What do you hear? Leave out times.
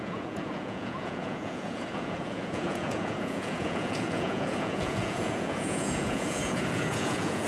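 A JR West 281 series 'Haruka' electric train passing close by while crossing over through points.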